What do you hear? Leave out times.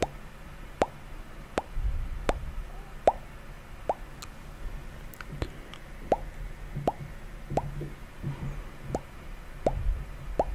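Close-miked ASMR mouth sounds.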